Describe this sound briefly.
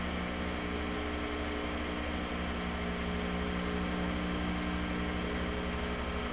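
Steady electrical mains hum with an even hiss and no other events.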